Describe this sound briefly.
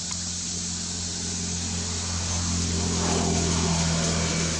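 Steady low hum of a running engine.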